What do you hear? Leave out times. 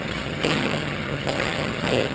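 Ice hockey warm-up.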